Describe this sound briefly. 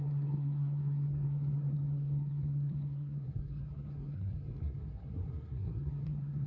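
Jet airliner heard from inside the cabin on the runway: a loud, steady low rumble.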